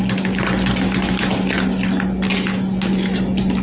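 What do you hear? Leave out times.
A metal spoon stirring a thick, wet mash in a plastic tub.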